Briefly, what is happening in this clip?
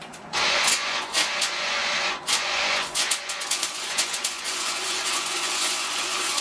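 A 110-volt flux-core wire-feed welder arc-welding steel tubing. A few short tack strikes come first.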